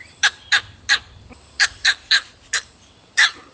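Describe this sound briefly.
Kitchen knife cutting a cucumber on a wooden cutting board.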